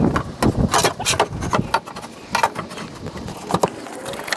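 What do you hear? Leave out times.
Scattered knocks, clicks and scrapes of a 2003 Toyota Highlander's front passenger door window glass being slid down into the door's channels and set onto the window regulator.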